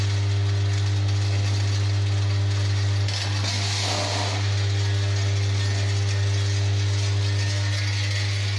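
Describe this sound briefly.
Vibrating channel trays of a 24-channel tablet-counting sachet packing machine running, a steady low hum with a faint rattle of the small parts moving along the channels.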